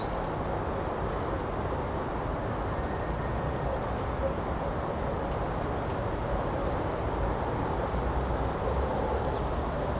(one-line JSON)
{"title": "вулиця Шмідта, Костянтинівка, Донецька область, Украина - Звуки птиц в кустах", "date": "2018-10-10 08:23:00", "description": "Пение птиц в кустах и деревьях", "latitude": "48.53", "longitude": "37.69", "altitude": "82", "timezone": "Europe/Kiev"}